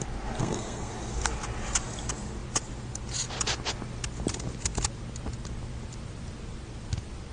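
Rustling, then a run of small sharp clicks and ticks, as an American toad lunges across coconut-fibre substrate and catches and gulps down an earthworm, over a steady low hum.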